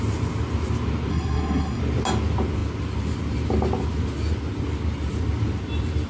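A single sharp clink about two seconds in and a short rattle a second later, then a wooden rolling pin rolling dough on a marble board, over a steady low hum.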